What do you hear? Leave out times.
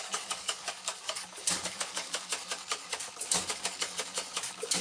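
Madison single-cylinder stationary engine running.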